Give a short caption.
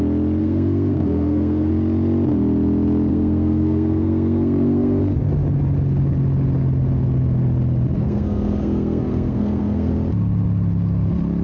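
CFMOTO 800NK Advanced's parallel-twin engine pulling hard through the gears.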